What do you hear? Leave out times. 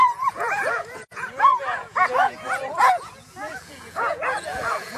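A team of harnessed Alaskan husky sled dogs barking and yelping together, many short rising-and-falling calls overlapping without pause: the excited clamour of dogs eager to run at a race start.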